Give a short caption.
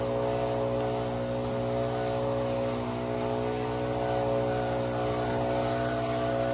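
Stihl backpack leaf blowers running steadily, blowing dry leaves off the forest floor to clear a fire line.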